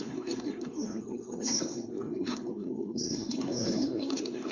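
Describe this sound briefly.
A Dako 4 kg tanquinho washing machine running: its motor hums steadily while the fast-spinning pulsator churns clothes through soapy water, with continuous splashing and sloshing.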